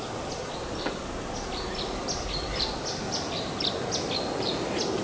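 Songbird calling in a quick run of short, high, falling chirps, several a second, starting about one and a half seconds in, over a low hiss of outdoor background noise.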